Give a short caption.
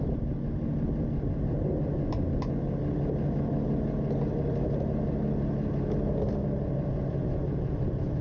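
Motorcycle engine idling steadily at a standstill.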